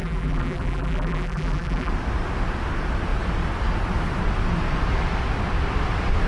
cemetery, shirakawa, tokyo - wooden sticks, moved by wind